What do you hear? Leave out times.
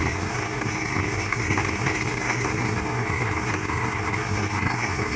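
Competition drag car's engine idling loudly and steadily.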